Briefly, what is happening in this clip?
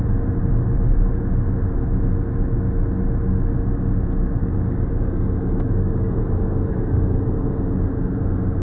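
Steady engine and road noise inside a car driving at motorway speed, with a constant low hum.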